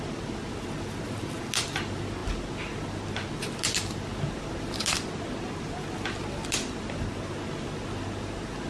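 Raw broccoli florets snapped off the stalk by hand: about five crisp snaps scattered over several seconds, the loudest near the middle, over a faint steady hum.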